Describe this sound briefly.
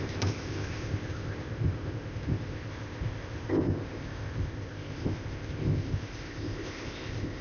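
Storm wind blowing hard, rumbling and buffeting on the microphone, with a few sharp knocks scattered through.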